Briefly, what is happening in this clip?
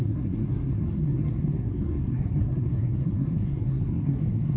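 Steady low rumble of a Boeing 777-300ER's GE90-115B turbofans and airflow heard from inside the cabin.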